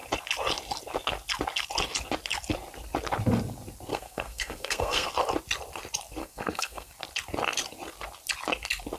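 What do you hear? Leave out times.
Close-miked chewing of beef curry and rice, with a steady run of short, wet mouth clicks throughout.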